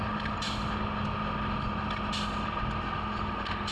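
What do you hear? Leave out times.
Welding of a replacement rear body panel onto a car body.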